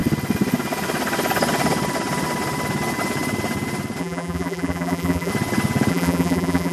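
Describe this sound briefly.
Aircraft engine noise heard from inside the aircraft: a steady drone with a fast, even pulsing, and a thin steady high tone over it.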